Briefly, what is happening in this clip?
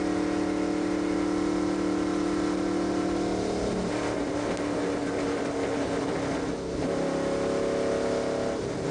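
Stock car's V8 engine at full throttle, heard from inside the cockpit, holding a steady high note on the straight.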